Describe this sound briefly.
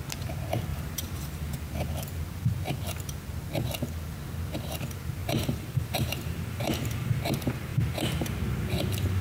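Boker Kwaiken's VG-10 knife blade chopping through braided cord on a wooden board: a string of short, sharp snips and clicks at an uneven pace.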